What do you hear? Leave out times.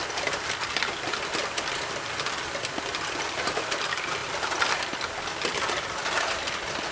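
Lego Great Ball Contraption modules running: small plastic balls clatter and rattle through the lifts and tracks in a continuous stream of clicks, over the steady whir of Lego motors.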